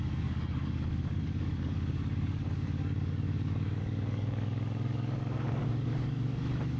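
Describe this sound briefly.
Triumph Bonneville Bobber's 1200 cc parallel-twin engine running steadily while the bike is ridden, its engine note shifting several times.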